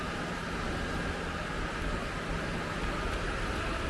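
Steady road-traffic noise, a constant low rumble of passing vehicles, with a steady engine hum that stops about three seconds in.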